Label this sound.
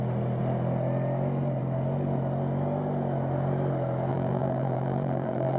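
vehicle engine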